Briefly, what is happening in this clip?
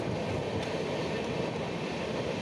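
Passenger train running at speed, heard on board: a steady, loud rumble of wheels on the track.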